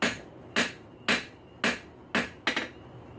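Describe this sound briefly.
Hand hammer striking a red-hot high-carbon steel bar on an anvil as it is drawn down into a square punch.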